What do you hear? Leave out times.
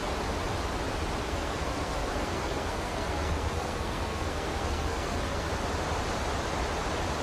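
Steady, even rushing noise with no distinct events, heaviest in the lowest range.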